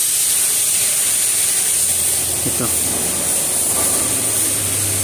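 Steady hiss with a faint low hum; it drops out briefly just after the start.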